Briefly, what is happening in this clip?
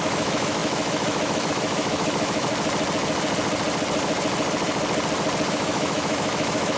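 W+D 527 envelope-folding machine running.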